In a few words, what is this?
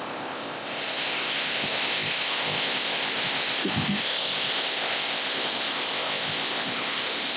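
wind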